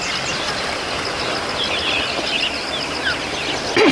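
Grassland ambience: small birds chirping over a steady, high-pitched, fast-pulsing drone, with one sharp knock near the end.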